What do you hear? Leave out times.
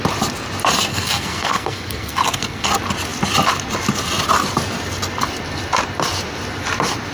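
Dry compost being scraped and stirred in a plastic drum.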